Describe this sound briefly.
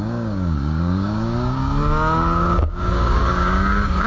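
Motorcycle engine accelerating hard on the open road, its pitch climbing through each gear and dropping at every shift, over a heavy wind rumble on the microphone.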